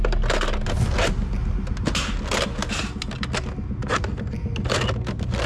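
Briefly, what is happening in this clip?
Nerf Elite Trilogy foam-dart blaster being pumped and fired again and again. It gives a quick series of sharp plastic clicks and clacks, mixed with darts striking plastic targets.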